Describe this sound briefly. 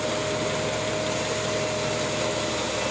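Large band sawmill running, its blade cutting through a wide trembesi (rain tree) slab: a steady mechanical drone with a constant whine.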